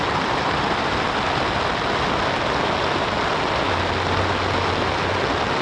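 Heavy rain falling on the fly of a nylon dome tent, heard from inside: a steady, dense hiss.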